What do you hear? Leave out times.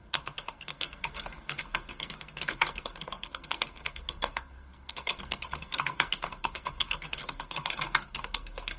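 Typing on a KBDfans Tofu 60% aluminium keyboard with lubed Sakurios silent linear switches (62 g), an aluminium plate and GMK keycaps.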